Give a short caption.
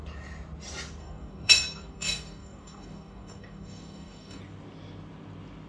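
Cutlery and dishes clinking now and then at a meal.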